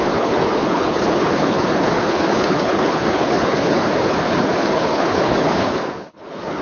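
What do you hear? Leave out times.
Steady rush of a small river flowing over shallow riffles.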